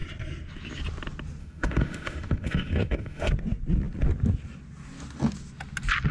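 Irregular knocks, bumps and scrapes of people moving about and handling gear in a small fishing boat. The knocks cluster through the middle, and there is a short sharp scrape near the end.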